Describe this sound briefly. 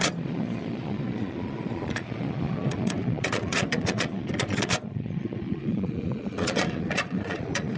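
Sharp metal clanks and rattles in three bursts as the steel smoker's rod latch and door are worked, over a steady low hum.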